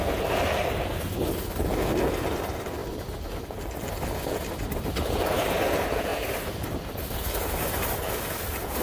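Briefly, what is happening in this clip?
Sliding downhill on packed snow.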